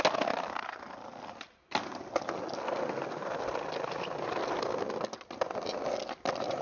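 Skateboard wheels rolling fast over rough pavement, a loud, gritty rumble with sharp clicks and clacks from cracks in the surface. The rolling cuts out briefly just before one and a half seconds in and comes back with a sharp clack of the board landing.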